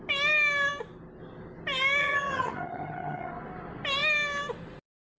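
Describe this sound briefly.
Domestic cat meowing over and over.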